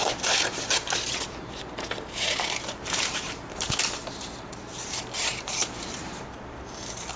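Scissors cutting through a sheet of paper in short, irregular snips, with paper rustling as it is handled and pressed flat.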